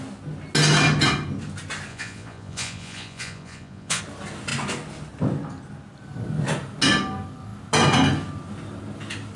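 A cooking pan being handled and set down: a series of clanks and knocks with short ringing, the loudest about half a second in and four more spread through the rest.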